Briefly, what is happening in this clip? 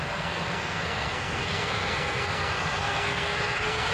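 Boeing 787 Dreamliner's turbofan engines spooling up for takeoff.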